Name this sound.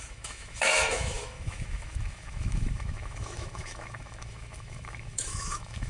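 cooking pot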